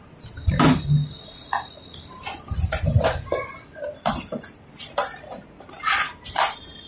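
Fingers scratching, tapping and prying at the taped flap of a cardboard laptop box: a string of light scrapes and clicks, the loudest about half a second in.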